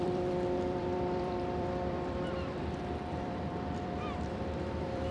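Steady drone of the tugs' and container ship's engines, a low rumble carrying a constant hum. A few short bird calls sound over it, about two and three and a half seconds in.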